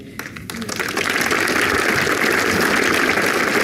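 Audience applauding, a dense patter of many hands clapping that starts about half a second in and holds steady.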